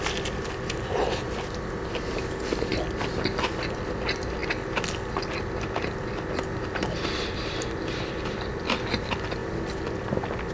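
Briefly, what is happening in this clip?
Close-miked eating of a Chick-fil-A fried chicken sandwich: biting and chewing, with many short wet mouth clicks and crunches of breaded chicken and bun, over a faint steady hum.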